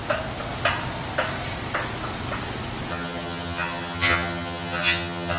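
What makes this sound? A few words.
prayer wheel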